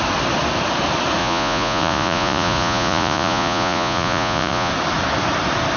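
Steady wash of surf breaking on a sandy beach, mixed with wind buffeting the microphone.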